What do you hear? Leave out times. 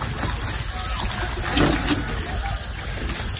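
Water spraying and trickling steadily from a pig nipple drinker that has been left running.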